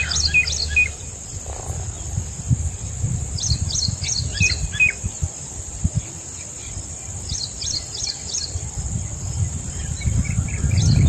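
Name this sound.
bird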